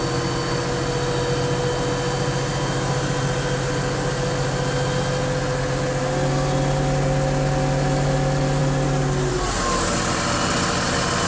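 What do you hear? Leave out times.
Steyr tractor's diesel engine running steadily under a towing load, heard from the cab.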